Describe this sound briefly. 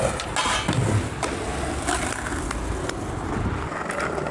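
Skateboard wheels rolling over brick paving: a steady rumble broken by scattered sharp clicks and knocks.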